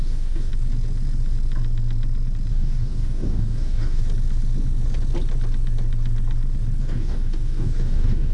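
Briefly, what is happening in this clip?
Outboard motor running steadily at trolling speed, a constant low hum, with scattered light clicks and knocks over it.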